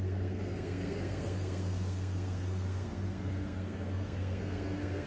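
Class 175 diesel multiple unit pulling out past the platform, its underfloor diesel engines running with a steady low drone and a faint high whine.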